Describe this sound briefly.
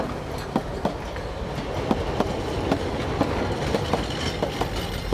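A 600 mm narrow-gauge train hauled by a 1951 LOWA 50PS steam locomotive rolling past.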